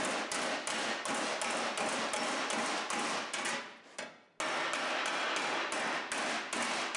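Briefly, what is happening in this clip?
Hammer beating 18-gauge sheet steel over a steel pipe, shaping a curved repair panel. A fast, continuous run of blows comes first.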